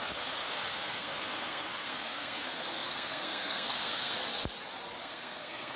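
Cake sparkler fountains hissing steadily as they spray sparks. There is a single sharp click about four and a half seconds in, after which the hiss is a little quieter.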